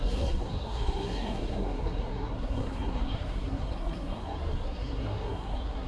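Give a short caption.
Steady city street traffic noise from passing cars and buses, a continuous low rumble, with snatches of passers-by talking.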